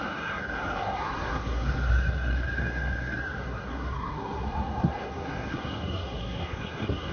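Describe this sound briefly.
Emergency vehicle sirens wailing, each rising and falling slowly, with more than one sounding at once in places.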